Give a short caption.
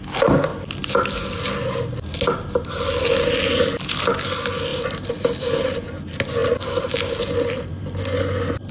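Kitchen knife chopping spring onion on a wooden cutting board.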